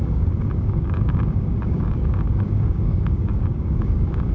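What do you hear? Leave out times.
Steady low cabin rumble of a Boeing 737-900ER on final approach: its CFM56-7B engines and the rush of air, heard from inside the cabin at a window seat over the wing.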